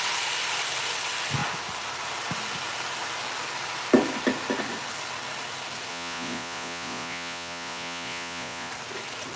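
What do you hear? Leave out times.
Diced chicken and peppers frying in a large skillet.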